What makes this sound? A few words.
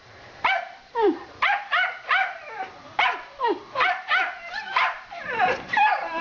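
dog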